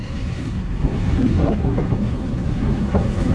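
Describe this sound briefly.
Cabin noise of a MAN Lion's City CNG city bus driving on a wet road: its natural-gas engine and tyre noise run steadily.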